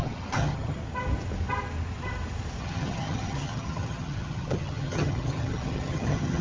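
Road traffic noise, with three short beeps in quick succession about a second in and a few sharp knocks.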